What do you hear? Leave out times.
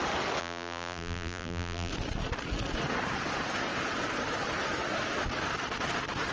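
Long strings of firecrackers going off in a continuous dense crackle.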